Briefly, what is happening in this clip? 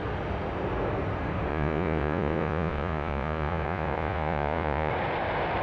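Cessna Citation X business jet's twin Rolls-Royce AE 3007 turbofans running during the landing rollout.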